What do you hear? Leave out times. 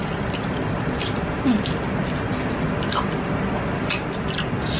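Eating sounds of fried chicken wings pulled apart and chewed by hand.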